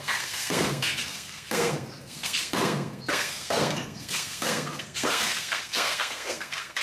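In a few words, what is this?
wall demolition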